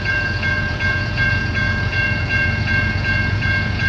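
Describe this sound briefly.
Railway level-crossing warning bell ringing over and over, over the low rumble of an approaching CN freight train's diesel locomotives, which grows steadily louder.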